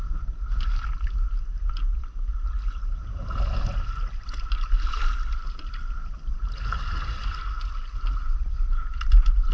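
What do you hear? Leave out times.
Water sloshing and lapping against a kayak hull at sea, swelling and fading with the waves, with a low wind rumble on the microphone.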